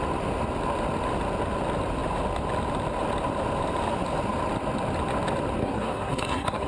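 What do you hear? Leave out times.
Steady rushing wind noise on a GoPro microphone mounted on an M5 carbon high-racer recumbent bicycle descending at speed, mixed with the tyres rolling on asphalt.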